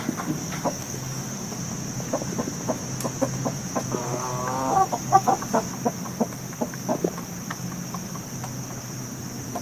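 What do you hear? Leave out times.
A flock of chickens clucking faintly.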